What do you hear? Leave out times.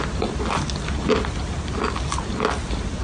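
Chunks of dry Turkistan white clay being bitten and chewed close to the microphone.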